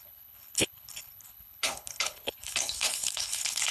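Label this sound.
frying oil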